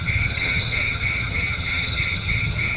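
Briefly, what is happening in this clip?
Night chorus of insects and frogs by a river.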